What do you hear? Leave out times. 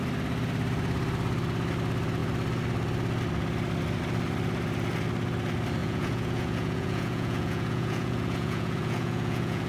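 Aura high-speed multi-head Aari embroidery machine running at 1200 rpm, its needles stitching zari thread into net fabric: a loud, steady mechanical hum with a fast, even needle clatter.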